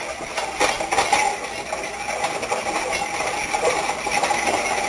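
Wire whisk stirring a flour-and-butter roux in a skillet, with light metal clinks against the pan over a steady sizzling hiss.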